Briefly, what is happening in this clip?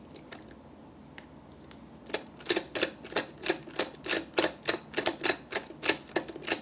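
Small plastic toy parts clicking and tapping.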